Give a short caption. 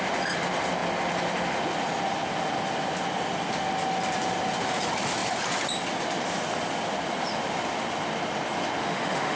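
Volvo B10M bus under way, heard from inside the passenger cabin: the steady running of its underfloor six-cylinder diesel engine mixed with road and tyre noise.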